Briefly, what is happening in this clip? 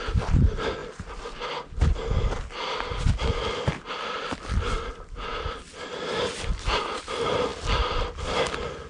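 A hiker breathing hard through the nose and mouth while climbing a steep rocky ridge trail, in a repeated rhythm of breaths, with occasional low thumps.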